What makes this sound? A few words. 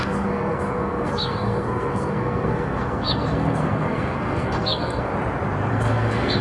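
bird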